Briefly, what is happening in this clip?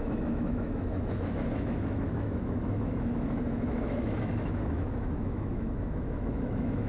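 Double-stack freight train well cars rolling past close by: a loud, steady rumble of steel wheels on rail.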